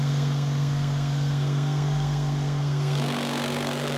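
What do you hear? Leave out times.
Dodge Dakota's V8 held at steady high revs through a long burnout, its rear tyres spinning on the pavement under a hiss of tyre noise.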